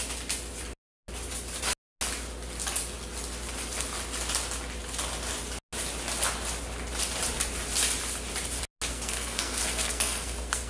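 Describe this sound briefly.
Paper banknotes crumpled and rustled in the hands, a dense irregular crackling with sharper crinkles now and then.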